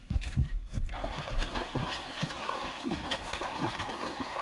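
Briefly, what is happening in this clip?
A big hooked largemouth bass thrashing and splashing at the surface against the line.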